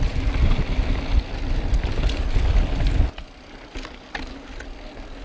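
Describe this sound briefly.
Wind buffeting a mountain biker's camera microphone as a heavy low rumble, with the bike's tyres rolling over dirt and rock and small clicks and rattles from the bike.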